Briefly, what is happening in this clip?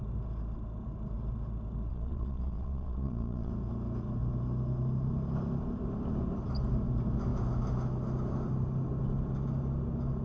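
Motorcycle engine running steadily under way, with road and wind noise.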